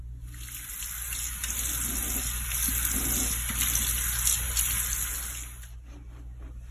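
Bathroom sink tap running, the water splashing as a face is rinsed, stopping about five and a half seconds in.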